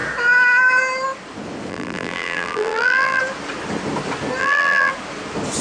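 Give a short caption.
Domestic cat meowing repeatedly.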